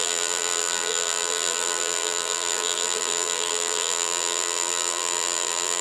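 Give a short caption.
9x20 metal lathe, converted to CNC, with its spindle driven by a treadmill motor at high speed, taking the finish pass on a hardened bolt: steady machine running with the cutting tool feeding along the part, a steady high whine with many tones over a noisy hum.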